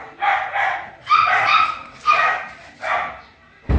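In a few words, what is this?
animal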